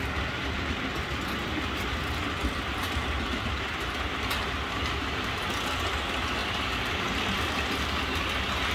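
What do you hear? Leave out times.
Model passenger train running on a model railway layout: a steady rolling rattle of small wheels on the track, with a few sharp single clicks along the way.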